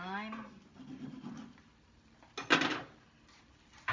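Kitchen handling sounds as a knife cuts a lime: a short, loud clatter about two and a half seconds in, and a brief scrape near the end.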